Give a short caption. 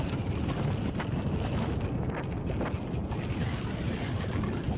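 Wind buffeting the camera microphone on a moving bike: a steady, loud low rumble of rushing air, with no engine note.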